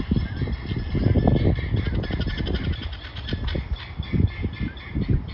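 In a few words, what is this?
guinea fowl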